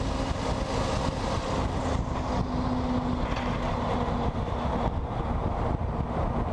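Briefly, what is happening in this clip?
Volvo FMX 460's 13-litre diesel engine running loud through a broken, straight-piped exhaust as the truck drives, heard right at the exhaust stack.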